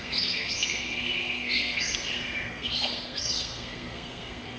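Birds chirping: clusters of short, arched whistled notes about once a second, thinning out near the end.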